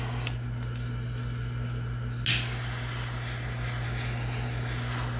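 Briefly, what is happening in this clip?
Steady low hum of an electric tumbler turner's motor slowly spinning a resin-coated tumbler.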